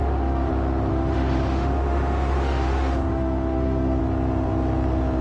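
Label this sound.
paramotor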